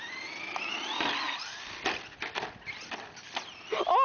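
Radio-controlled monster truck's motor whining as it speeds up, the pitch climbing through the first second or so. Then sharp knocks and clatter about two seconds in, with another knock near the end, as the truck flips and hits the ground.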